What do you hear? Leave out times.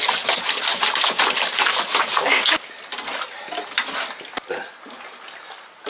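Minced sturgeon being mixed by hand with spices.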